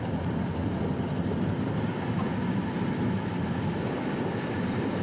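Kubota DC-115 Plus rice combine harvester running steadily under load as it cuts and threshes lodged rice, a continuous mechanical din of engine, threshing drum and straw chopper.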